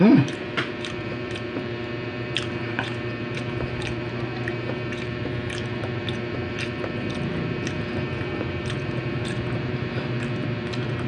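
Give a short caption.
A person chewing and biting pizza, with scattered small clicks, over a steady electrical hum.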